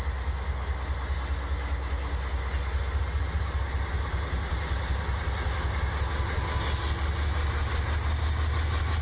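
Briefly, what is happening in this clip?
Diesel-electric freight locomotive moving slowly past, its engine running steadily with a heavy low rumble.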